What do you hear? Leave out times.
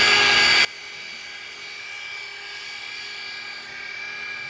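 Electric rotary polisher with a foam pad buffing cutting compound into a plastic headlight lens: a high motor whine with many overtones.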